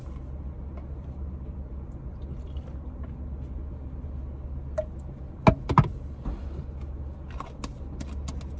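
Low steady hum of a car idling, heard from inside the cabin, with two sharp knocks close together about five and a half seconds in and a few light clicks.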